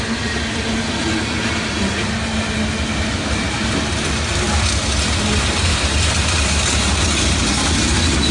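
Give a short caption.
Freight cars of a long mixed-freight (manifest) train rolling past at trackside, a steady low rumble of wheels on rail.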